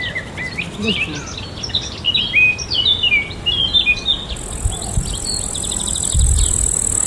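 Small birds chirping in quick, high, repeated notes, with an insect's steady high-pitched buzz that swells loud about four and a half seconds in and cuts off shortly before the end.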